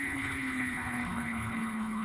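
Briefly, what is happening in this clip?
Onboard sound of a BMW S1000RR's inline-four engine at racing revs, with wind rush. The engine note climbs and falls through the corners.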